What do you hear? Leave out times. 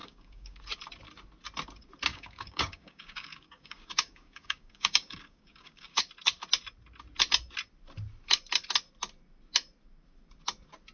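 Collated drywall screw strip being fed by hand into a Makita autofeed screwdriver attachment: a run of sharp, irregular plastic-and-metal clicks and rattles, often several in quick succession.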